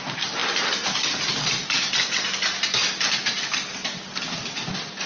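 Irregular rapid clicking, tapping and scrabbling of a Chihuahua's and a cat's claws and paws on a hardwood floor as they scuffle, with one sharper knock near the end.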